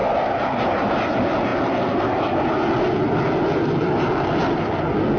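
Fighter jet's engine noise as it flies past: a loud, steady, dense roar.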